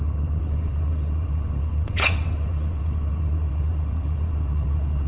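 Steady low hum with one sharp click about two seconds in; the hum drops away just before the end.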